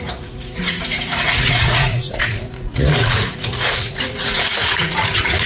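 Chunks of dry agarwood clattering and knocking against each other as hands rummage through a heaped pile and lift pieces out, in several bursts, loudest near the end.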